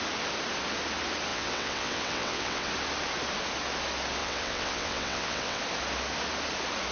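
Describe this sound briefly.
Steady rush of white water pouring down a stepped stone weir, a constant hiss with a low rumble coming and going underneath.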